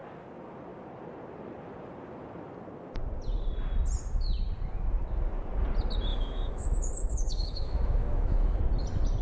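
Birds chirping in short, gliding calls over a loud, deep, steady rumble that cuts in suddenly about three seconds in, after a soft rising hiss.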